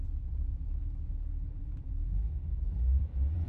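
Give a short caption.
Ford 200 inline-six with a Clifford 6-into-1 header and Weber 38/38 carburettor idling steadily at about 1000 rpm, heard from inside the cabin.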